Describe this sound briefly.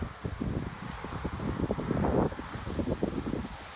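Wind buffeting the microphone.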